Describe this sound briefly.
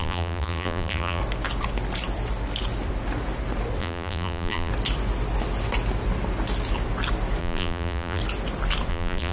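A person biting and chewing crispy fried fast food from a KFC crispy chicken-thigh burger meal, with many short, sharp crunches.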